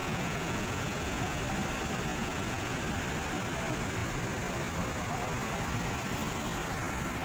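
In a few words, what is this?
lahar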